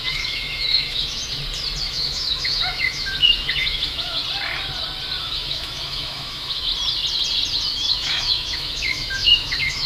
綠屋民宿, 桃米里Puli Township - Birdsong
Birdsong, Chicken sounds, Early morning, at the Hostel